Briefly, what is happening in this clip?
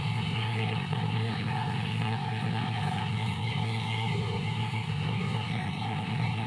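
New Holland 1545 rice combine harvester running steadily as it cuts and threshes rice: its engine and machinery hold a constant, unchanging pitch.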